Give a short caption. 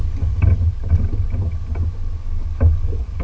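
A boat at sea: a steady low rumble with frequent knocks and thumps, as from waves slapping the hull and gear rattling on board.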